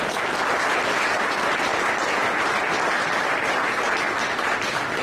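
Audience applauding: many people clapping together in a dense, steady patter that begins to die away near the end.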